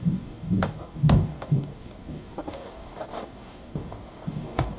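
Handling noise from a plastic wall-clock case: a series of light clicks and dull knocks as it is gripped and turned by hand. Most come in the first two seconds, with one more sharp click near the end.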